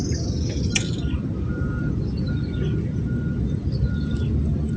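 Birds chirping over a steady low rumble, with a short note repeating several times about two-thirds of a second apart and a single sharp click about a second in.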